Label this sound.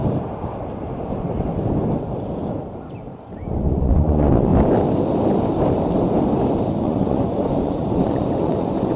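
wind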